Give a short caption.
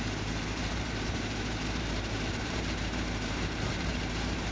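V8 marine sterndrive engine idling steadily, on its first run after winter storage.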